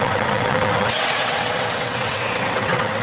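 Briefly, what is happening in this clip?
Heavy truck hauling a lowboy trailer, its engine running under load with its pitch slowly rising and falling.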